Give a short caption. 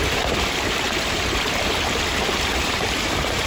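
Water trickling along a rocky trail rut, with the low running of a 2021 Jeep Gladiator Willys crawling slowly over it. Scattered knocks of its tyres on the rocks come and go.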